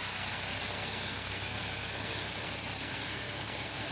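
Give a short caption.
Band sawmill running and sawing a large albasia log: a steady machine drone.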